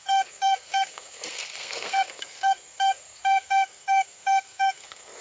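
Vista Gold metal detector beeping as its coil is swept over the ground: a run of short, identical beeps at one mid pitch, about three a second, with a brief pause about a second in, stopping near the end. The repeated beeps are the detector's signal for metal beneath the coil.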